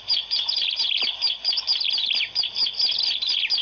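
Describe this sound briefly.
Ciblek alang-alang, a prinia, singing nonstop.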